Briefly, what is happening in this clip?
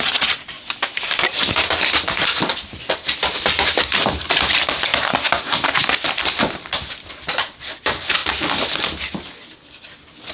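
A Corgi shaking and tearing apart an empty cardboard cereal box to get at a treat inside: a dense run of crackling, crunching and ripping cardboard.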